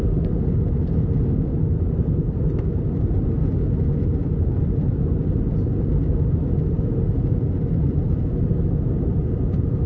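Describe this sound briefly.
Airbus A320 cabin noise in flight: a steady low rumble of the engines and air streaming past the fuselage, with a faint steady tone above it.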